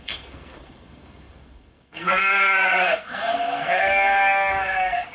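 A sharp click just after the start, then, from about one and a half seconds in, a farm animal bleating in two long drawn-out bleats.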